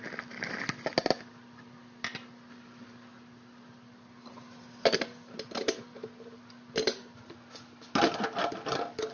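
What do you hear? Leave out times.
Chopped young jackfruit pieces handled by hand and dropped into a metal cooking pot: faint rustling with scattered light knocks and clicks in irregular clusters over a low steady hum.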